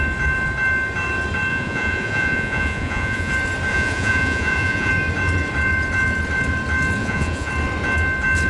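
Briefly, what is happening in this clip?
Slow double-stack intermodal freight train rolling past with a steady low rumble and scattered wheel clicks, while the level crossing's warning bell rings steadily.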